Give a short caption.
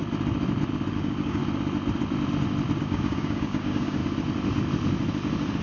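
Snowmobile engine running steadily as the machine drives over snow.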